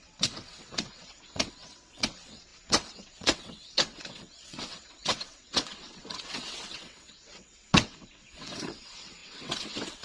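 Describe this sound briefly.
Machete chopping into the base of a giant swamp taro plant.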